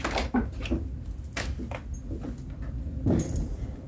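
A tarot deck being shuffled by hand: irregular soft card flicks and slaps, with one louder knock about three seconds in.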